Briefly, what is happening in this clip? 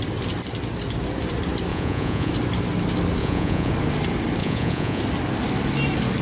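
Street noise of motor traffic.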